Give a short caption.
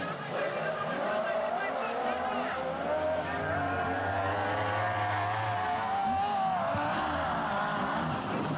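Several speedway sidecar outfits racing, their engines revving up and down in pitch through the turns.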